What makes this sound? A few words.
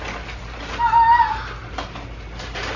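pet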